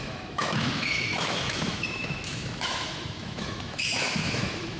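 Badminton play on an indoor court: a series of sharp racket strikes on the shuttlecock and footfalls on the court floor, irregularly spaced, with a few brief high squeaks from court shoes.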